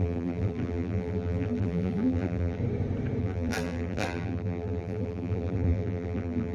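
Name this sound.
appliance hum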